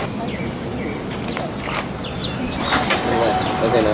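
Outdoor ambience: a low steady rumble like wind on the microphone, with a few short bird chirps and faint voices in the last second.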